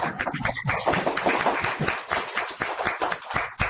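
A class of young children clapping, a fast, uneven patter of many hands.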